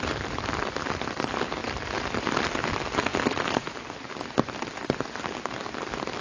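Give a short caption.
Steady rain falling.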